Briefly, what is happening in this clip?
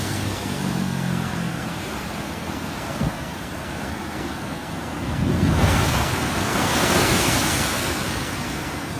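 Rough storm surf crashing against a concrete seawall.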